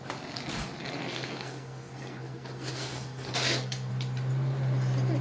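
A child's small plastic rolling suitcase being dragged over concrete, its wheels rattling, with a few sharp clicks. A steady low hum underneath grows louder in the second half.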